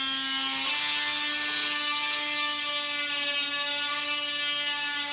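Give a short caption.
DeWalt 20V cordless oscillating multi-tool with a carbide grout blade running steadily at one pitch as it cuts the grout out of the joints between floor tiles.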